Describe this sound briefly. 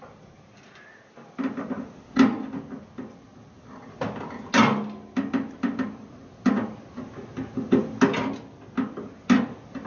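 Repeated knocks, taps and clatter as the casing of a microwave oven is handled, shifted and turned on a workbench. Some knocks come singly and some in quick runs.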